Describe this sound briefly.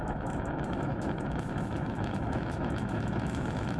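Long March 6A rocket firing its core-stage engines and solid boosters through liftoff and ascent: a loud, steady, deep rumbling noise that holds level throughout.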